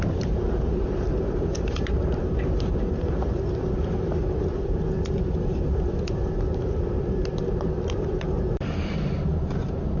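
Split firewood burning in a steel barrel, crackling with irregular sharp pops and snaps over a low steady rumble.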